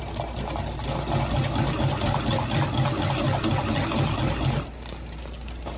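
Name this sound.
whisk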